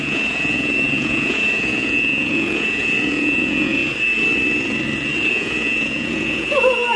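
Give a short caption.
Electric hand mixer running with a steady high whine as its beaters churn through waffle batter in a bowl.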